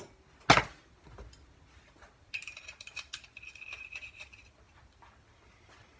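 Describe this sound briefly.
Metal hand tools clinking and clattering as they are picked up and handled.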